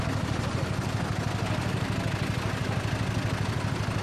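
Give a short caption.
Farm tractor engine idling close by, a steady rapid low beat with no change in speed.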